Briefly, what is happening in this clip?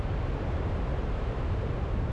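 Steady roar of rushing water from Athirappilly waterfall, swollen by the monsoon rains.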